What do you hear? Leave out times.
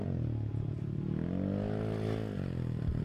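A vehicle engine revving up and down over and over, its pitch rising and falling several times as the throttle is worked.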